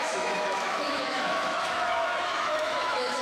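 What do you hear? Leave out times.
Crowd of spectators cheering and shouting, many young voices overlapping in a steady din.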